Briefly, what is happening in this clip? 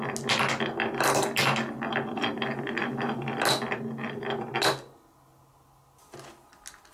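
Marbles rolling and clacking through a wooden Quadrilla marble run, knocking against the wooden blocks and chutes in a rapid, uneven run of clicks over a rolling rumble.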